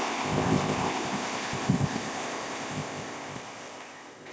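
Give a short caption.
Steady outdoor rushing noise.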